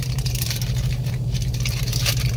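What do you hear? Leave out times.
Marinated sirloin steak pieces sizzling and crackling in a frying pan over a portable gas burner, with a steady low hum underneath.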